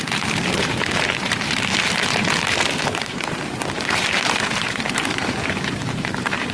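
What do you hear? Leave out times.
Rain and gusting wind on a French Army F1 canvas tent: a steady patter of drops.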